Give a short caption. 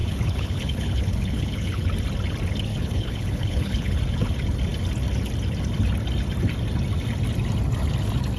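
Steady rush of running water with a low rumble underneath.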